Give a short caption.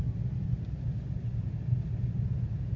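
Steady low rumble of a car driving along a snow-covered road: engine and tyre noise heard from inside the cabin.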